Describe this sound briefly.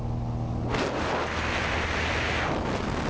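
Steady drone of a small propeller plane's engine heard from inside the cabin, with faint voices calling over it now and then.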